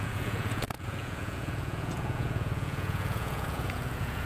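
Road traffic, mainly motorcycles passing, with their engines running steadily. There is a short click about half a second in.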